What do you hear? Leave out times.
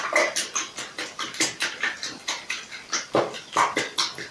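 A whisk beating eggs with salt in a plastic bowl.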